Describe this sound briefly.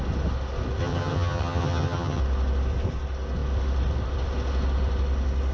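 Engine of a truck-mounted water-well drilling rig running steadily with a deep drone, while casing is set in the hole.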